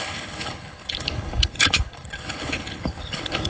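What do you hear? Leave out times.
A handful of short, sharp clicks at uneven intervals over a quiet background.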